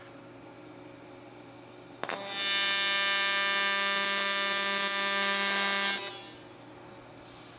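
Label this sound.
TIG welder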